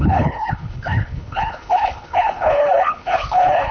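Beagle baying while running a cottontail rabbit's trail: a rapid, unbroken string of short, pitched bawls, two or three a second.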